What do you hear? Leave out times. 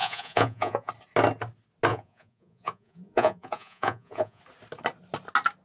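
Metal tea tins handled and set down on a wooden board: a string of separate clicks and knocks from tin lids and cans, with a couple of short bursts of foil crinkling.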